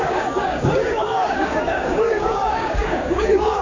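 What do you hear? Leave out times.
A crowd of protesters shouting, many voices yelling over one another, loud and unbroken throughout.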